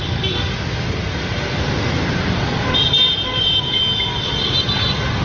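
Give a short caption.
Several vehicle horns honking over the steady rumble of engines in slow traffic.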